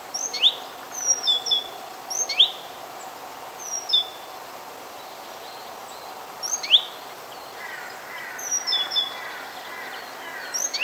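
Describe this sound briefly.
Wild birds chirping.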